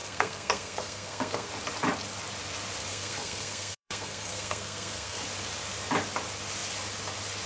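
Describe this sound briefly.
Onion-tomato masala sizzling in a non-stick wok, freshly added ginger-garlic paste frying in the oil, while a wooden spatula stirs it with scattered knocks and scrapes against the pan.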